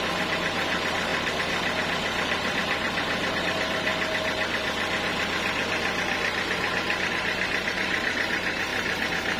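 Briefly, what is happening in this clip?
Sawmill band saw cutting lengthwise through a teak beam: a steady sawing noise over the constant hum of the mill's drive.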